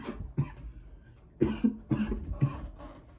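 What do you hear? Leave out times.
A man coughing in a long fit.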